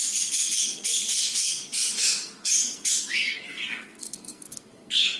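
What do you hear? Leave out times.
Budgerigars in a clay nest pot giving bursts of harsh, noisy chatter mixed with short chirps, in about five loud spells with brief pauses between them.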